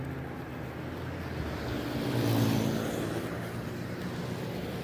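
Road traffic on a wet road: engines running and tyres hissing, with one vehicle swelling loudest as it passes about two and a half seconds in, then fading.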